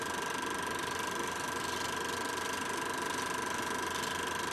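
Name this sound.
film projector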